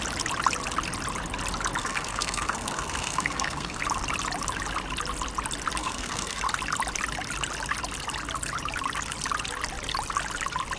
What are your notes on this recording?
Fontanna Skwer Herbeta C. Hoovera